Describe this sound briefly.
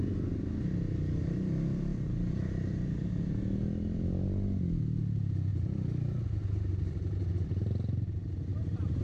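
Kawasaki KLX300R dirt bike's single-cylinder four-stroke engine running steadily at low trail speed.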